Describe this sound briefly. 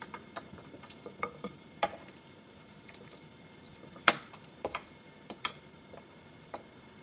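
A white ceramic spoon clinking against a clay pot as soup is skimmed, in scattered sharp clicks.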